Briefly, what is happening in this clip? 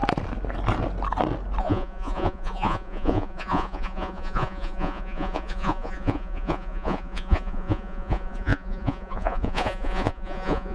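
Close-miked biting and chewing of a blue corn-cob-shaped jelly sweet: a dense, continuous run of sharp clicks and crunches as the kernels are bitten off and chewed, with a steady low hum beneath.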